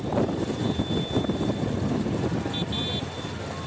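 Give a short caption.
Several motorcycle engines running close by, with voices calling out over them.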